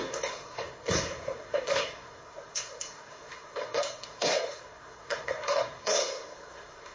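Irregular knocks and clatter of kitchen items being handled and set down, two sharper knocks standing out about four and a half and six seconds in.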